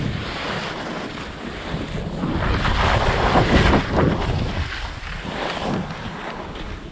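Wind rushing over the microphone of a camera carried by a skier on the way down, mixed with skis scraping across firm, wind-packed snow. The rush swells and ebbs with the turns and is loudest in the middle.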